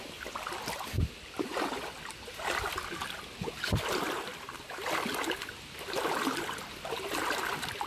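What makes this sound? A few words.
water splashing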